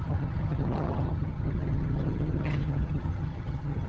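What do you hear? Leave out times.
Wind buffeting the microphone on a moving bicycle: a steady low rumble, with a few faint brief higher sounds over it.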